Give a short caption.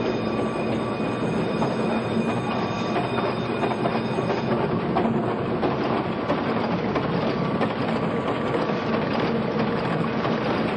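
Rice and Sargent 1,500-horsepower cross-compound Corliss steam engine running steadily: a continuous dense mechanical clatter and hiss with a faint steady whine, heard on a cassette recording.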